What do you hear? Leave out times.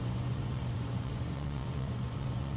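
Piper Saratoga's six-cylinder piston engine and propeller droning steadily, heard from inside the cabin.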